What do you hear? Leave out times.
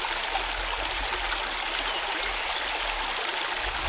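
A small woodland stream running steadily over stones.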